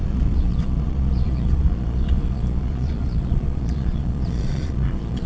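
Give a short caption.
Steady low outdoor rumble with scattered small rustles and clicks.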